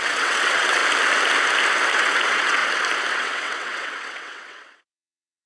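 Audience applauding: a dense patter of clapping that fades away and stops about four and a half seconds in.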